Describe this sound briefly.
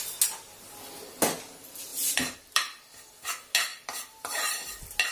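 Slotted metal spatula scraping and knocking against a kadhai as gram flour is stirred and roasted in a little oil.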